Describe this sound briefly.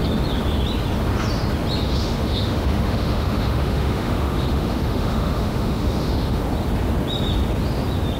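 Outdoor garden ambience: small birds chirping faintly and now and then over a steady low background rumble.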